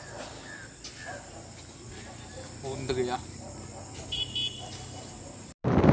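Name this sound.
wind noise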